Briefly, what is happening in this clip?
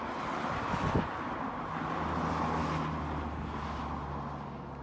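A car going past.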